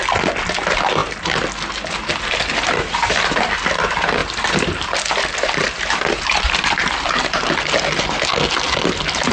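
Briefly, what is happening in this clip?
A group of pit bulls and wolfdogs crunching dry kibble off a wooden plank floor: many quick, irregular crunches and clicks overlapping without a break.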